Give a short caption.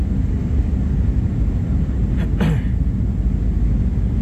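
Steady low rumble of engine and airflow noise inside the cabin of a Boeing 737-800 on final approach.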